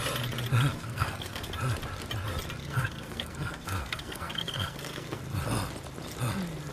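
Irregular clicking and rattling, like a small mechanism, over a low steady hum.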